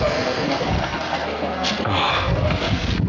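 Pool water splashing and sloshing as a swimmer hauls herself out over the edge onto the concrete deck, with a louder burst of splashing and knocking about halfway through.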